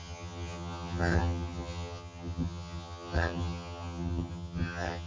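Wind rumbling on the microphone of a small drifting boat, with water splashing against the hull in three short bursts.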